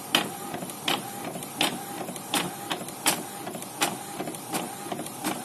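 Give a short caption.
Epson inkjet printer printing a sticker sheet.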